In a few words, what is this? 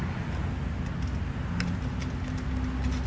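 rooster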